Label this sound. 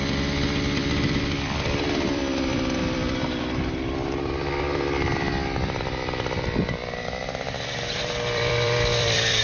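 brush cutter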